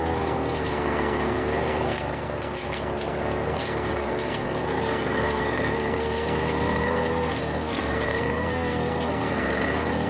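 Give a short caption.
Backpack brush cutter's engine running steadily at high speed, its pitch wavering slightly as the spinning blade cuts through grass and saplings, with frequent short ticks of stems and debris being struck.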